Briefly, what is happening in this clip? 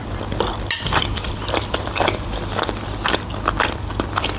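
Close-miked chewing of a boiled manti dumpling: soft mouth clicks and smacks at irregular intervals.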